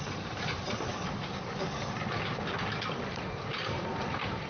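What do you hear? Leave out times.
Baguley 0-4-0T narrow-gauge steam tank locomotive running past close by with its open wagon, wheels clicking over the rail joints. The sound grows louder as it passes.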